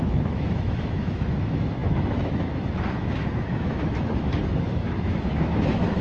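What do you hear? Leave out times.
Freight train wagons rolling past at speed.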